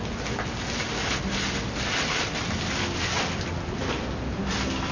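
Packaging wrap rustling and crinkling as a plastic model horse is handled and unwrapped, in uneven bursts with a few small clicks.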